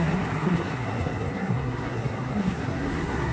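Steady rushing noise of a car driving through heavy rain on a wet road: tyre spray and rain, heard from inside the car.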